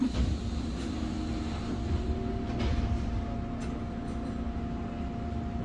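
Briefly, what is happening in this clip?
Busan Metro 1000-series subway car heard from inside as it comes to a halt at a station: a steady electrical hum over low rumble.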